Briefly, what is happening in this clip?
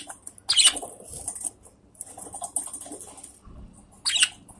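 Budgerigars chirping faintly in short high bursts, with scattered sharp clicks and taps.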